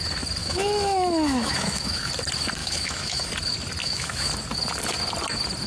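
A horse chewing a treat: faint, irregular crunches and clicks, over a steady high-pitched insect trill.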